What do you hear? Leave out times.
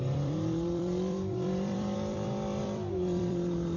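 Off-road 4x4 engines revving hard and held at high revs while the wheels spin in deep mud, the revs dropping briefly and climbing again several times.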